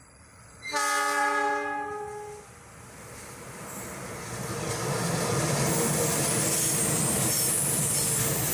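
CC206 diesel-electric locomotive sounding its multi-tone horn once, about half a second in, for about a second and a half. Then the locomotive's engine and the wheels of its passenger train on the rails grow loud as the train passes close by, staying loud to the end.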